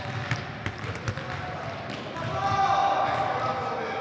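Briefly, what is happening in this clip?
A basketball bouncing on a hardwood gym floor in a large gym: a string of sharp, irregularly spaced thuds.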